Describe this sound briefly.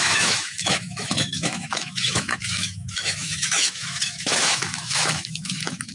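Digging in hard, crumbly soil around a taro corm: many short scrapes and crunches of dirt being broken up and pulled away.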